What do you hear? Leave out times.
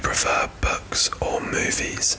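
A man whispering, with sharp hissing s sounds through his phrases.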